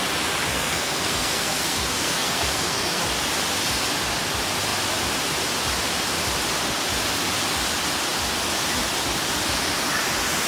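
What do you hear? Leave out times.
Steady rushing of a tall waterfall falling into a plunge pool.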